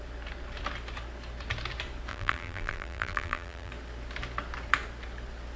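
Typing on a computer keyboard: irregular keystrokes in short runs, with a few sharper, louder key presses.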